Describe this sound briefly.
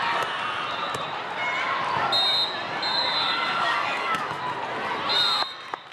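Busy indoor volleyball hall: many overlapping voices of players and spectators calling and chattering, over scattered thuds of volleyballs being hit and bounced and short high squeaks.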